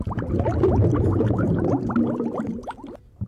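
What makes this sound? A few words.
water splash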